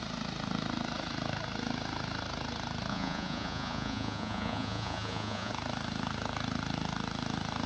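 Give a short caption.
Twin-engine air ambulance helicopter with a fenestron tail running on the ground, its turbines and turning rotor making a loud, steady noise ahead of take-off.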